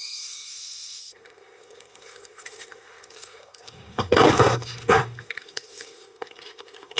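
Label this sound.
trim router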